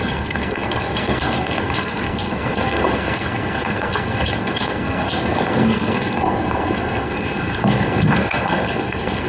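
Miniature pinschers' claws ticking and pattering on a hard floor in scattered light clicks, with a few louder knocks about eight seconds in.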